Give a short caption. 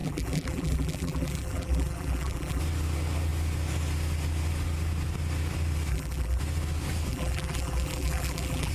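Pressure washer spraying a truck: a steady hiss of high-pressure water over a constant low machine drone.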